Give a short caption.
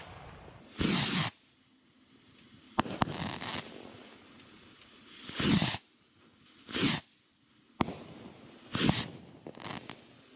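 Bottle rockets firing one after another from a fuse-linked rack.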